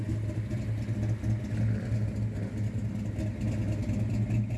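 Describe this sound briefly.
An engine idling steadily: a loud, even, low hum that neither revs up nor dies away.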